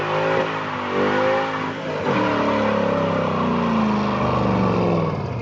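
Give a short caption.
Ford Mustang spinning its rear tyres in a smoky burnout and accelerating away. Its engine revs up and falls back several times over the hiss of the spinning tyres.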